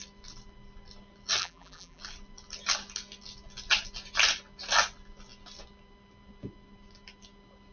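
A plastic trading card pack wrapper being torn open and crinkled by gloved hands, in a run of short ripping and crackling sounds that die away about five and a half seconds in.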